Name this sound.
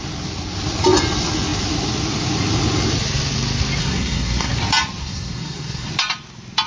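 griddle frying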